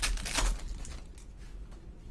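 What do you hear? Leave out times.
Foil trading-card pack torn open by hand.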